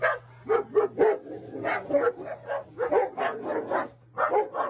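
Dogs barking excitedly at a coiled snake: rapid, repeated barks, about two to three a second, with no break.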